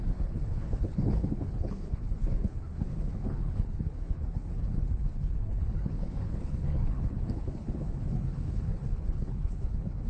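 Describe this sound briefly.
Car cabin noise while driving slowly: a steady low rumble of tyres and engine, with wind buffeting the microphone.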